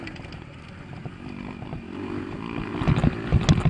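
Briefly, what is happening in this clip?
Motocross bike engine heard onboard, revving up hard and easing off again and again as the bike climbs and jumps.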